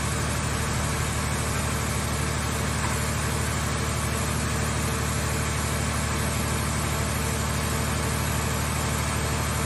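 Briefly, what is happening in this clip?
Scrap car baling machine's power unit and hydraulics running steadily.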